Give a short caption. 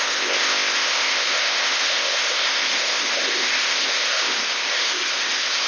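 Waterfall: water falling and splashing onto rock close by, a steady, even rush.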